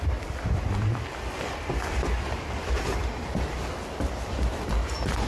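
Footsteps climbing a rusty, fire-damaged stairway, faint irregular knocks as each step lands.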